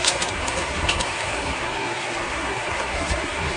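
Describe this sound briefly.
A steady low rumble with a constant hum, broken by a few brief light clicks and taps.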